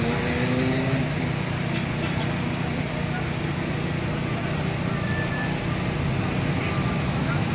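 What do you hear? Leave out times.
Street traffic: cars and motorcycles passing with their engines running, in a steady mix of engine and road noise.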